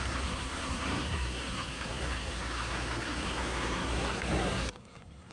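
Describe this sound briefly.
Motor scooter ride.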